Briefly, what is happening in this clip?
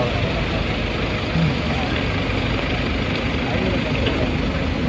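Steady background noise with faint voices in it.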